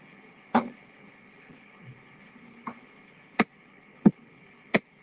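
Five sharp, separate clicks of a computer being worked by hand: one about a second in, then four more from about three to five seconds in, each roughly two-thirds of a second apart.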